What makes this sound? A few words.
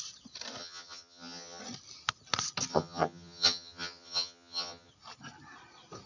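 wrench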